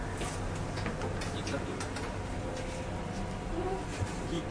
Vernon, France - Vernon station
Taking the train to Paris in the Vernon station. A first train to Mantes-La-Jolie arrives, and after the train to Paris Saint-Lazare arrives.